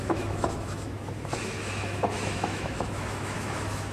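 Marker pen drawing on a whiteboard: faint rubbing strokes of the tip with a few light ticks as it touches down and lifts, over a steady low hum.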